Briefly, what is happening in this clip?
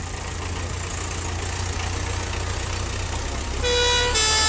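Heavy vehicles passing at low speed with a steady low engine rumble.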